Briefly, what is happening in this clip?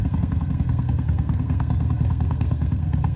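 Harley-Davidson Forty-Eight's 1200 cc air-cooled V-twin running at idle, loud and steady with a fast even throb, through Vance & Hines Shortshots pipes fitted with glass-wool-packed Quiet Baffle inserts.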